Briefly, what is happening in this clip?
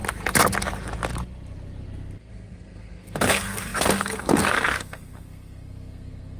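A car tyre rolling over and crushing plastic objects one after another.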